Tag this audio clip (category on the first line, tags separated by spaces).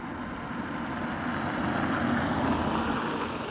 Sound effects > Vehicles
wet-road passing-by car asphalt-road studded-tires moderate-speed